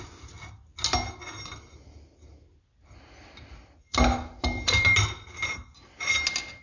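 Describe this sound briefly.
Small screwdriver clinking and scraping against the metal reservoir tube of a Fox shock while a snap ring is pried and spun out of its groove: a series of irregular metallic clinks with a brief ring.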